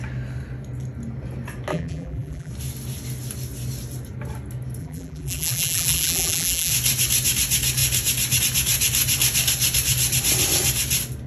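Stiff-bristled scrub brush scrubbing a soft foam bath toy in rapid back-and-forth strokes. The scrubbing starts about halfway through and stops shortly before the end.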